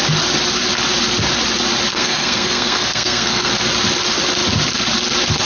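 Machaca (shredded dried beef) with bell pepper, tomato and onion frying in a stainless skillet: a faint, steady sizzle with a few small pops.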